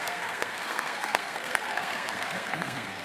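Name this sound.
crowd applause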